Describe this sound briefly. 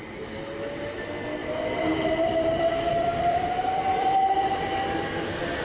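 Electrostar electric multiple unit accelerating.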